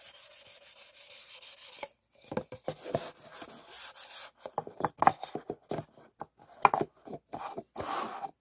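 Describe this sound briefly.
Paper cups rubbed and scraped against each other by hand in quick, repeated strokes.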